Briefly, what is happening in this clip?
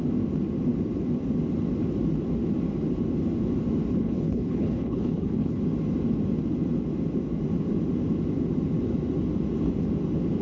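Cabin noise of a Boeing 737-500 climbing out just after takeoff: its CFM56-3 turbofans at climb power and the rushing air make a steady low roar, heard from a seat over the wing, with a faint steady whine above it.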